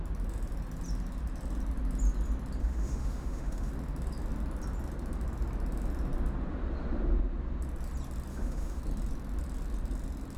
Givet, Pont de Meuse, a young fisherman under the bridge - un jeune pêcheur sous le pont